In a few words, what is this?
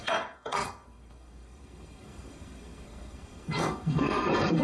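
object impact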